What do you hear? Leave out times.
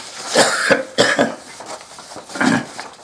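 A person coughing and clearing their throat in three short bursts.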